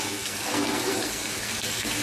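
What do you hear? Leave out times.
Masala- and gram-flour-coated fish pieces frying in oil in a black pan, a steady sizzle. A wooden spatula scrapes and knocks against the pan several times as the pieces are turned.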